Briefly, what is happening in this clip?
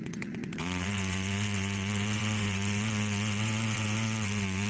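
Holzfforma G395XP two-stroke chainsaw with a 42-inch bar and ripping chain, mounted in an Alaskan chainsaw mill, running at full throttle as it rips lengthwise through a log to cut a slab.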